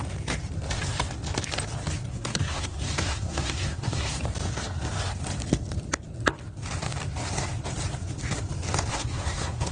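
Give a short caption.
Hands crushing and raking gritty charcoal lumps and dust on a concrete floor: a continuous dry crunching and crackling of breaking grit.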